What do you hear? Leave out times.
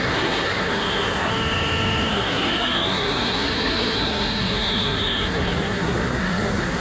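Electric motor and propeller of a Bixler RC plane whining in flight, picked up by a camera mounted on the plane over heavy wind rush. The high whine swells and glides up and down in pitch several times.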